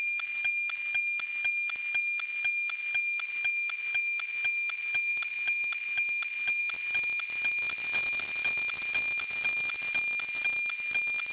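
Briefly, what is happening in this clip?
NOAA 19 weather satellite's analog picture-transmission (APT) signal as received by radio.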